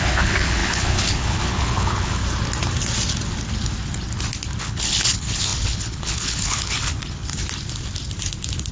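Dry leaves crackling as they burn in a small open fire, with scattered sharp snaps. Dry leaves rustle and crumple as they are pushed onto the fire.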